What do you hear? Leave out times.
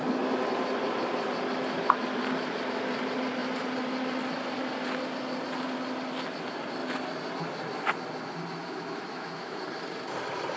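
Steady engine and road noise from inside a moving minibus.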